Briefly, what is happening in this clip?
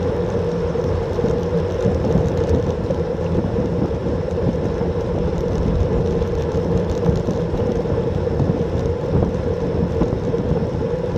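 Steady rush of wind over the microphone of an action camera mounted on a road bike at about 36 km/h, mixed with the rumble of the bike's tyres on asphalt and a steady hum underneath.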